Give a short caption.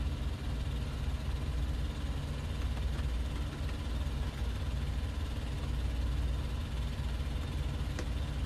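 Semi-truck diesel engine idling with a steady low rumble.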